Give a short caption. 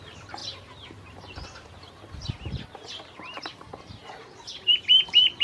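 Ducklings peeping, a steady scatter of short high chirps.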